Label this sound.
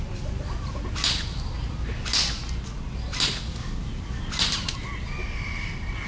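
airsoft gun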